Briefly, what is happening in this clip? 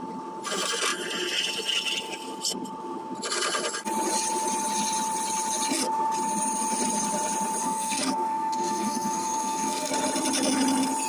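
Wood lathe running with a steady whine while a turning tool cuts a spinning poplar blank.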